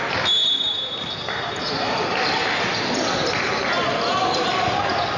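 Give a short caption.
Echoing gym sound of a basketball game: a basketball bouncing on the hardwood floor amid steady, indistinct crowd chatter, with a few short high-pitched squeaks.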